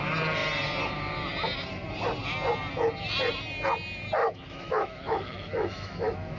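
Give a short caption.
A flock of sheep and lambs bleating in an overlapping chorus.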